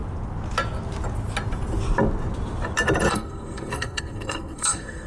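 Scattered light metallic clicks and clinks from a bolt and its washers being handled and fitted into the steel mount of a front-mounted bike rack. The sharpest click comes near the end.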